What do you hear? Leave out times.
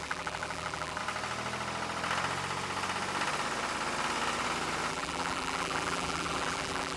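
Engine sound idling with a knocking beat.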